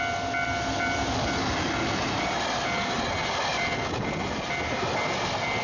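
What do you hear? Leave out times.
An EF210 electric locomotive hauling a container freight train passes close by.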